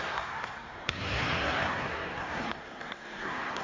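Table tennis rally: sharp, irregular clicks of a celluloid ball off paddles and the table, over a steady hum of background noise.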